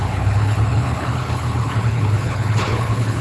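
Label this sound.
engine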